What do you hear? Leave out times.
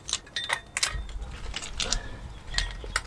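Light clicks and rattles of hands working the smoker's metal cabinet and fittings.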